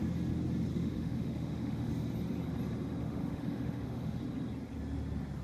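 Steady low rumble of a vehicle engine running, with a short hiss right at the start.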